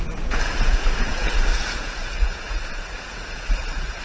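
Shallow river running over stones: a steady rush of water that cuts in abruptly about half a second in, with occasional low thumps.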